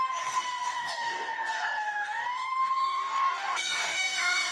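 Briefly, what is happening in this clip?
Basketball game sound in an indoor hall: the ball bouncing on the court, with voices calling.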